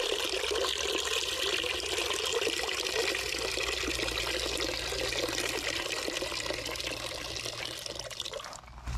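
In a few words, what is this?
pouring water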